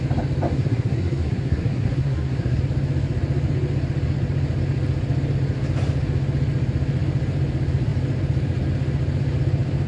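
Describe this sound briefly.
Steady low hum of an idling engine.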